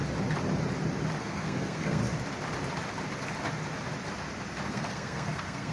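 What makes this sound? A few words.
thunderstorm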